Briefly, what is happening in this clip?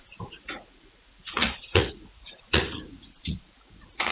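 Irregular knocks, clicks and clatter from Magyar Vizsla puppies moving and playing around their pen.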